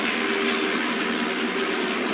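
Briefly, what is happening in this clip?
Several Japanese auto race motorcycles with 600cc twin-cylinder engines running at racing speed, their engine pitch rising and falling as the bikes come past.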